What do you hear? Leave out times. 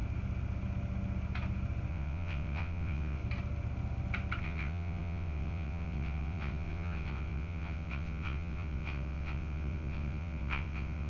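Computer keyboard keys clicking, tapped in irregular short runs, over a steady low hum.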